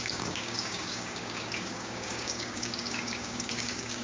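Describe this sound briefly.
Breaded chicken cutlets frying in hot oil in a pan: a steady sizzle with scattered crackles and pops, over a faint low steady hum.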